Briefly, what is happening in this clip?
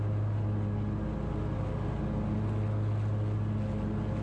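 Scag Tiger Cat zero-turn mower's engine running steadily at mowing speed with the 61-inch deck's blades engaged, cutting grass, heard from the seat.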